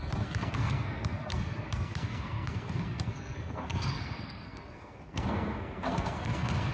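Basketballs bouncing on a hardwood court: sharp, irregular thuds that come several times a second, with a brief lull about four and a half seconds in.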